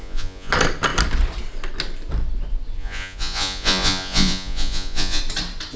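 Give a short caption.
An irregular run of many light, quick clicks and taps.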